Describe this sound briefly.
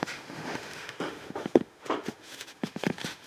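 Handling noise from a camera being picked up and turned.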